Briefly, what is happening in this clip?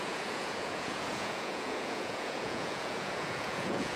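Ocean surf: waves breaking and washing towards the shore in a steady rush of noise.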